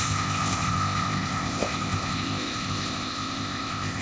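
Swaraj 744 tractor's diesel engine running steadily at idle.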